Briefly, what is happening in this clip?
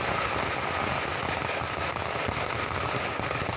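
Fireworks and firecrackers going off in a dense, unbroken rapid crackle of bangs.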